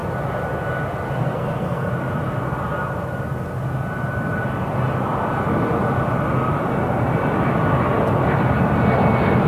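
Boeing C-17A Globemaster III's four Pratt & Whitney F117-PW-100 turbofans running at low taxi power: a steady jet whine over a low rumble, slowly growing louder.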